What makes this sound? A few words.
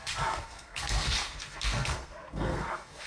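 dog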